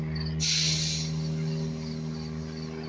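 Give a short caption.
Crickets chirping in a fast, even rhythm over a steady low hum.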